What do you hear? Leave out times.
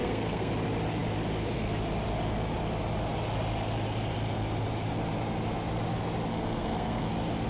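Steady engine and propeller drone of a single-engine high-wing light aircraft in flight, heard loud inside the cabin, with a low hum under a rushing noise.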